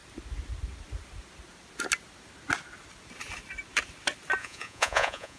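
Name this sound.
metal tin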